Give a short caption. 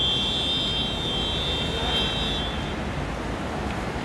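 Outdoor street ambience: a steady wash of traffic noise.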